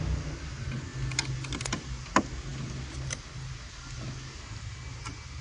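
Scattered small clicks and taps of a screwdriver and fingers on the Toyota Prius's plastic side-mirror housing, about eight in all, the loudest about two and a half seconds in, over a low steady hum.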